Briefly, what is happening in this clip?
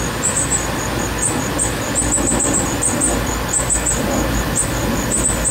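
Insects chirping: very high, short chirps in quick irregular clusters over a steady high-pitched drone.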